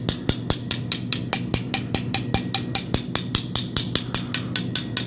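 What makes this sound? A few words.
hammer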